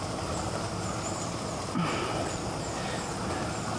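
Outdoor rural background: a steady hiss of ambient noise with faint, short, high chirps repeating about twice a second, and one brief sharp sound about two seconds in.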